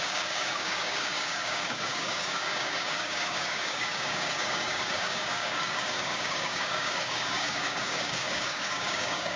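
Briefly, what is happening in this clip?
Large 2113-model industrial wood chipper running under load, chipping wooden pallets: a loud, steady mechanical din.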